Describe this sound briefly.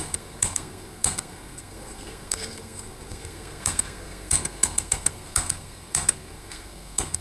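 Computer keyboard typing: single keystrokes and short quick runs of clicks with pauses between them.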